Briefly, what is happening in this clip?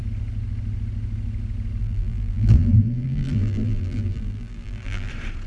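Audi RS4 exhaust, heard from right beside the tailpipe, with the pre-cats and resonator deleted, as the car drives.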